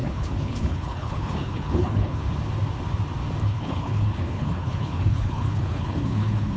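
Steady low rumble of a Limited Express Inaho train (JR East E653 series electric train) running at speed, heard from inside the passenger car.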